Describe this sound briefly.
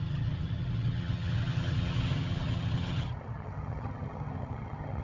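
Lamborghini Huracán V10 running loud and steady at a fast idle.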